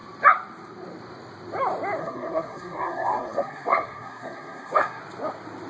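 Chihuahua barking in sharp, high yaps, on and off, with a run of wavering yelps about one and a half to three and a half seconds in: excited barking at a deer it has just noticed.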